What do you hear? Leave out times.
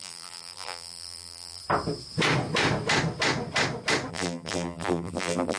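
Hammer striking a wooden door frame.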